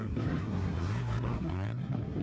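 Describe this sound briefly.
Racing ATVs passing one after another, three in all, each engine revving up and down with the throttle through a turn. The sound swells in as each quad nears and fades before the next one arrives.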